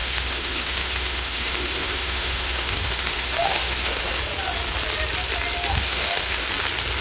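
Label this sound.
frying meat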